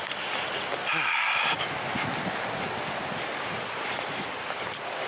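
Steady hiss of wind and rain on the camera microphone, with a brief louder noisy burst about a second in.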